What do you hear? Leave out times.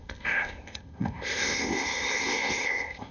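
Eating cup noodles: wooden chopsticks stirring and scraping in a paper cup.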